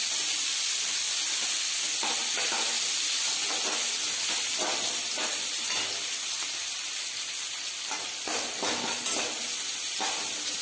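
Onions, chillies and ginger sizzling in hot oil in a metal kadai, with a perforated metal ladle scraping the pan again and again as they are stirred.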